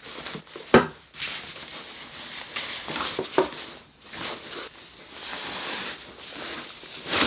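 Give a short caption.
Plastic makeup palette cases being handled.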